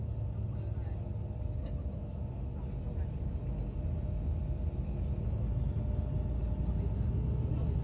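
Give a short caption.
Coach bus driving at road speed, heard from inside the cabin: a steady low engine and road rumble.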